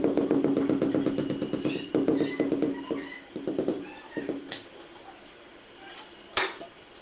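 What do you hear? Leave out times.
Rubber mallet tapping a large floor tile down into its mortar bed: scattered light clicks.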